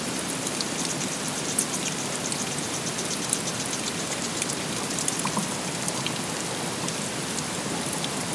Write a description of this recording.
underwater activity in black contaiuner destined for cows to drink on the edge of the field, very hot afternoon. equip.: SD 722 + hydrophone CRT C55.